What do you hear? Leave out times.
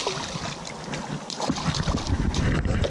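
Rumble and knocks from a body-worn camera being jostled.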